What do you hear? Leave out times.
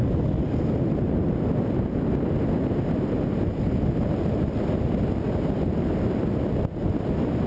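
Wind rushing over an action camera's microphone at riding speed downhill.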